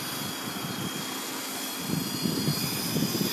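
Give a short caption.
Electric Blade SR radio-controlled helicopter hovering.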